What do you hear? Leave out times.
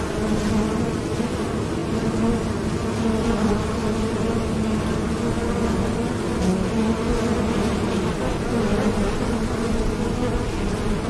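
Honeybees buzzing at a hive entrance as many fly in and out. The combined wingbeats make a steady, dense hum.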